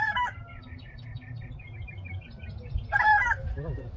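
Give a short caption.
Chickens calling.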